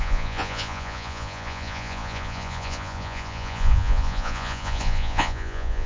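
Chicken sizzling and simmering in a pot over a wood fire as ground masala paste is stirred in with a spoon, a steady hiss with a few sharp clicks, and a dull thump about three and a half seconds in.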